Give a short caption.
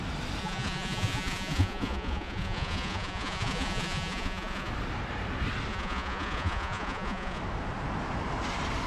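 City traffic on a wet, slushy street: about five cars pass, each a swell of tyre hiss that rises and fades, over a steady low rumble.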